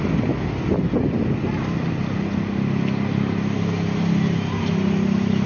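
Steady low engine drone over city traffic noise.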